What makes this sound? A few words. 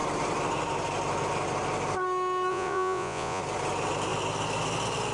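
diesel locomotive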